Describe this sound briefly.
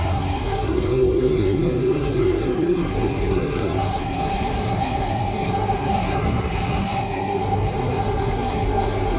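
Motorbike engine running at a steady speed while riding, with a constant whine over a low hum.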